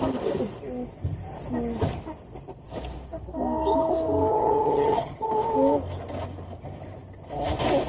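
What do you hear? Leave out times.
Domestic hen clucking in three bouts of short pitched calls.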